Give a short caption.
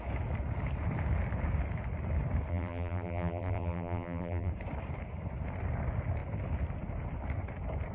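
Strong wind buffeting the microphone: a steady, dense low rumble over the sound of choppy water.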